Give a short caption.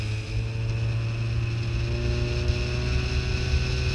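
Speedboat's outboard motor running hard under way, with a steady low drone.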